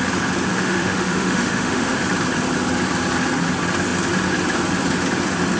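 Kubota DC-108X combine harvester running steadily under load as it cuts rice. It is a constant diesel engine hum with a steady high whine above it.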